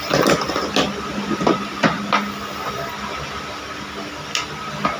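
Sharp clicks and knocks of hand tools and small parts being handled on a plywood workbench: a quick run of them in the first couple of seconds, then two more near the end as a wire is worked in a stripper. A faint steady hum runs underneath.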